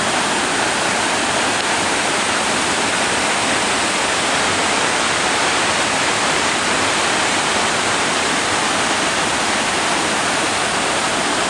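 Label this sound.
waterfall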